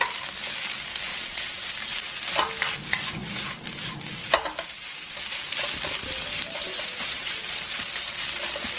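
Egg fried rice sizzling in a nonstick frying pan while a wooden spatula stirs and breaks it up, with a few sharper scrapes and taps of the spatula against the pan.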